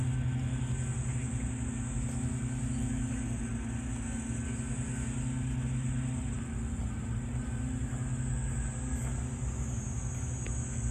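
A steady high-pitched buzz of a cicada chorus in summer, over a low, steady hum.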